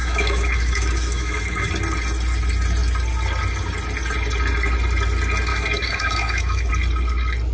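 Yeast starter poured from a glass flask in a steady stream into wort in a stainless steel fermenter, with liquid splashing into liquid; the pour stops near the end.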